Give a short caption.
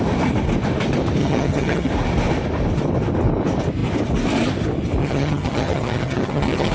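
Passenger train with LHB coaches running: a steady rumble with many sharp clicks as the wheels cross rail joints.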